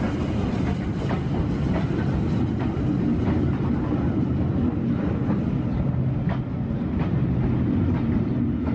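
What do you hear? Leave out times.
Heritage passenger coaches of a steam train rolling past on the rails: a steady rumble with wheels clacking over rail joints.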